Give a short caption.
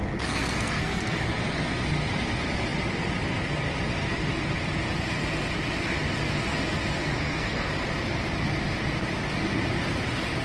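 Model train running on the layout's track: a steady rumble and hiss with no distinct events.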